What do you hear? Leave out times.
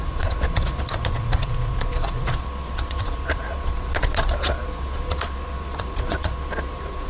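Computer keyboard typing: irregular runs of key clicks with short pauses between, over a steady low electrical hum.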